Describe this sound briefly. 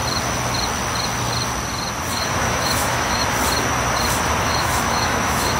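Insects chirping.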